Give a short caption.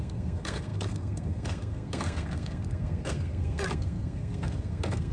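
Metal tongs clicking and scraping against a steel serving tray of fried bananas, a dozen or so irregular sharp clicks, over a steady low rumble of street traffic.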